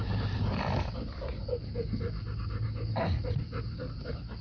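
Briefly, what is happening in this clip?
Labrador retriever panting.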